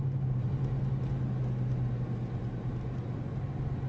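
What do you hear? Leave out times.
Car engine and road noise heard from inside the cabin while driving slowly along a street.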